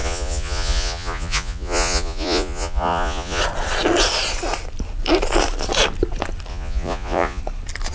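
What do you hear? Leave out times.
Close-miked biting and chewing of a cooked octopus tentacle: a dense, irregular run of wet mouth clicks and smacks.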